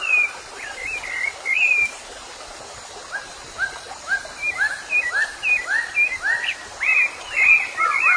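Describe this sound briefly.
Birds calling.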